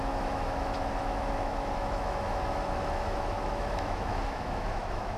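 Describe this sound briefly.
Race car engine running hard at speed, heard from inside the stripped, roll-caged cabin over steady road and wind noise. Its pitch falls slowly.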